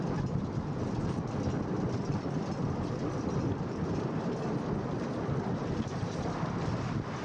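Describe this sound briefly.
Wooden side-friction roller coaster train running along its track, heard from on board: a steady rolling rumble and rattle of the cars on the wooden rails.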